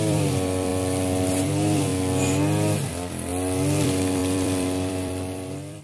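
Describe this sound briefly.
Two-stroke petrol string trimmer (brush cutter) idling.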